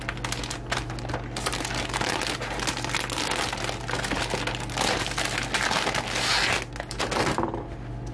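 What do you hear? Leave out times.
Plastic packaging crinkling and rustling as it is handled and opened to get a folded cotton flour sack towel out.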